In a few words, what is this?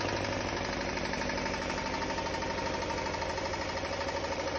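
diesel engine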